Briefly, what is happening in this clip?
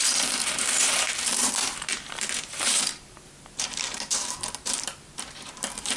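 A clear plastic bag crinkling and rustling in bursts as it is handled and opened and Christmas buttons and charms are shaken out of it, with a couple of soft thumps.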